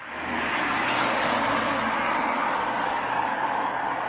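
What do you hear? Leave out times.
Road traffic on a highway: cars and trucks driving past, the rushing tyre and engine noise swelling and fading as each vehicle goes by, several times over.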